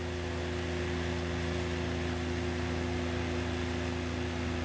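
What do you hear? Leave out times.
Argo Centaur amphibious vehicle's engine running at a steady speed as the vehicle drives through the water, a constant drone that holds one pitch throughout.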